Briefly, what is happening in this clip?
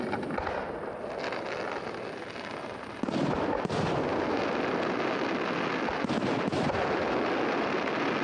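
Aerial fireworks shells bursting in rapid succession, a dense continuous wash of bangs.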